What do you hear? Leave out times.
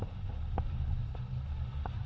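Wind buffeting the microphone on a yacht sailing hard upwind, a heavy, gusting low rumble, with water rushing past the hull.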